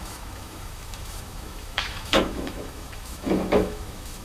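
Two pairs of short knocks and clunks, about two seconds in and again about three and a half seconds in, from handling the steel blade-housing cover of a Woodland Mills HM126 band sawmill.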